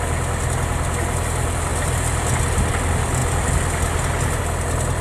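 Kubota DC-105X combine harvester's diesel engine running steadily, a constant low hum with an even mechanical hiss over it.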